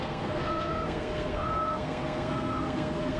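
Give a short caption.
Heavy farm machinery running steadily with a constant hum.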